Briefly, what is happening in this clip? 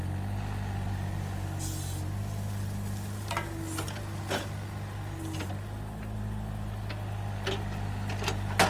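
Takeuchi TB135 mini excavator's diesel engine running steadily as it works, with scattered knocks and metal clanks from the bucket and arm as it digs out brush and stumps.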